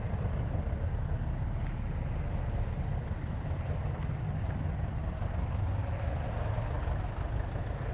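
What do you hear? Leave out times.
Busy street traffic: jeepneys, vans and motorcycles running close by in slow traffic, making a steady low rumble.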